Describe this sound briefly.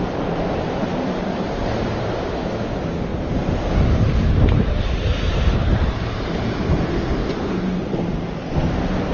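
Ocean swell washing and breaking against a rock ledge, with wind buffeting the microphone.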